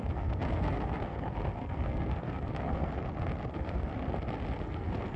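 Wind buffeting the microphone over a steady low rumble, a little stronger about half a second in.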